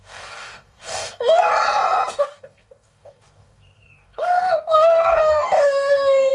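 A woman gagged with tape over her mouth screaming: sharp breaths, a cry about one and a half seconds in, then a long high held scream from about four and a half seconds in that cuts off near the end.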